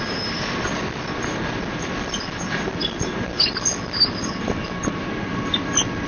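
Double-stack container train's cars rolling past close by: a steady rumble and rattle of steel wheels on rail with faint steady whining tones, and short high wheel squeals and sharp clanks now and then from about two and a half seconds in.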